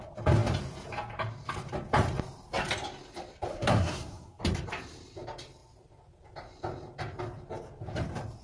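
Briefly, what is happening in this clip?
Irregular clicks, taps and light scrapes of metal being handled as wire spade connectors are pushed onto the terminals of a new dryer heating element assembly.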